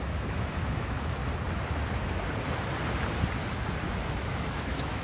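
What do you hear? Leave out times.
Ocean surf breaking and washing over a rocky shore: a continuous wash of water with no single crash standing out, and wind rumbling on the microphone underneath.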